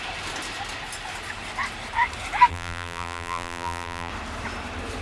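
A dog giving a quick run of short, high yips and whimpers, loudest about halfway through.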